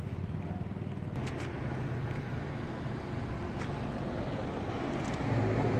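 Street traffic: cars passing on a road, a steady hum of engines and tyres that grows louder near the end.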